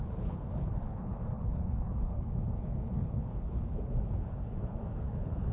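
Wind buffeting the microphone: a steady, fluctuating low rumble.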